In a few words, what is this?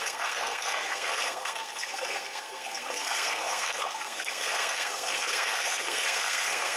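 running water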